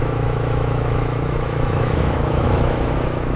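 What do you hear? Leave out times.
Motorcycle engine running while the bike is ridden.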